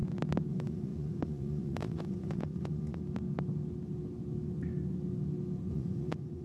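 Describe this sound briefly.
Steady low hum of an airliner cabin while the aircraft taxis.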